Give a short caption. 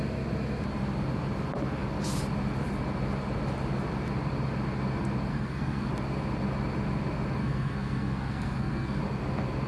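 Wooden spatula working thick green-chilli miso paste in a hammered metal pan: soft squishing.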